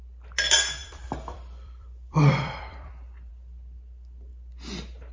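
A man slurps ramen broth from a stainless steel saucepan, followed by a light clink. About two seconds in he lets out a satisfied voiced 'ahh' that falls in pitch, and a softer breath follows near the end.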